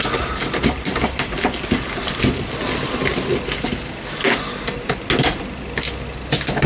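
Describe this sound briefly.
Hand ratchet clicking in short runs while undoing the barrel casing screws of a Hitachi H45MRY demolition hammer, with light metal clinks.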